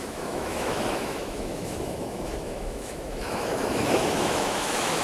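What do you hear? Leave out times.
Small waves breaking and washing up a sandy beach.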